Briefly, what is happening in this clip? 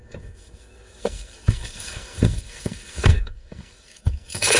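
Inside a car: a series of thumps and knocks and a short rustle.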